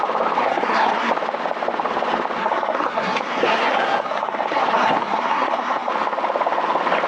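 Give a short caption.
Robinson R22 Beta II helicopter's four-cylinder Lycoming piston engine and rotors heard from inside the cockpit: a steady drone with a rapid fine flutter and no deep bass, on a low-power final approach to the landing pad.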